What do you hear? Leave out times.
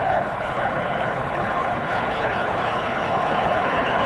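Stadium crowd noise on an old television match broadcast: a steady din of many voices.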